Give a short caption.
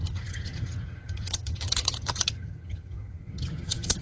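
Close-up crackling, rustling and clicking as a green parrot picks at a piece of bread held against the phone, over a steady low hum.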